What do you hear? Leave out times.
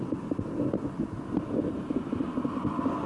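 Bicycle ride noise: the bike and its handlebar fittings rattle and knock over the road surface.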